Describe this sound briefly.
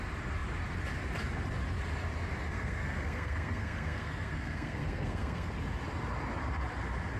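Steady road traffic on a multi-lane road beside a tram line.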